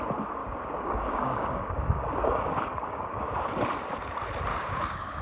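Shallow river water rushing and splashing as a steady wash of noise that gains a brighter hiss about halfway through, with wind rumbling on the microphone.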